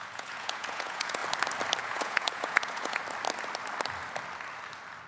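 Audience applauding, the clapping dying away over the last second or so.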